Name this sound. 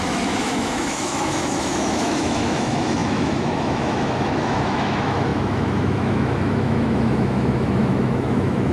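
jet airliner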